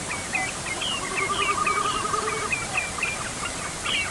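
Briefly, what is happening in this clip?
Dawn chorus of moorland waders: many short, repeated calls overlapping.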